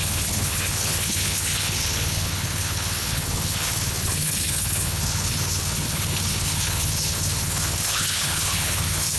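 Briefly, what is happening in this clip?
Steady hum of an engine-driven orchard sprayer pump, with the hiss of spray from the hose nozzle.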